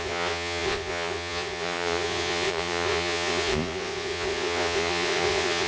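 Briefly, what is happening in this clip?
Numatic Henry Wash vacuum cleaner running steadily: a constant motor whine over a rush of airflow, with a few light knocks along the way.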